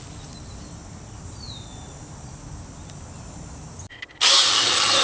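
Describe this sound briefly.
Angle grinder cutting and grinding rusty steel angle iron, a steady loud whine of disc against metal.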